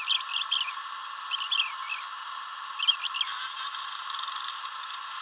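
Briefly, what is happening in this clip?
An electric hand mixer whirring in two short runs while beating egg whites to a stiff meringue. Between and after the runs come several loud clusters of high, squeaky chirps.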